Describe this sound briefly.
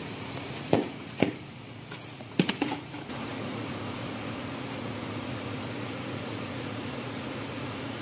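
Pressure washer with a foam cannon spraying soap onto a car.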